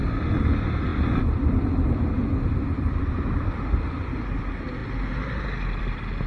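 Motorcycle engine running steadily on a ride, under a low rumble of wind on the microphone.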